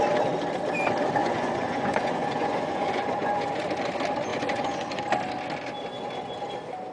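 1926 Whitcomb 4-ton storage battery mine locomotive running at medium speed on narrow-gauge rail: a steady electric-motor and gear whine with rattles and occasional knocks. It fades over the last few seconds as the locomotive moves off down the track.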